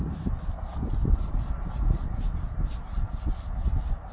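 Irregular low rubbing and rumbling noise against the microphone.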